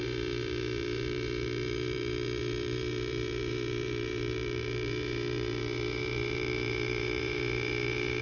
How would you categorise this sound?
Sound effects > Objects / House appliances